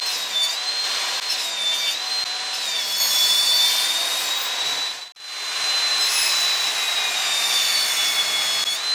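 Bosch GTS254 10-inch table saw running, its high blade whine dipping in pitch each time the blade bites into pine to make 45-degree cuts. The sound drops out briefly twice.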